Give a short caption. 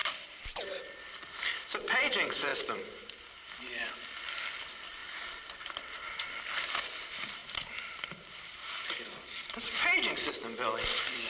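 Covert body-wire transmitter recording: steady hiss and crackling static over voices too indistinct to make out.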